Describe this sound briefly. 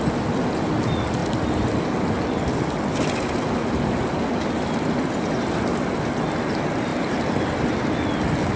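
Steady rushing of flowing water, with a few faint, short high chirps and sharp ticks scattered over it.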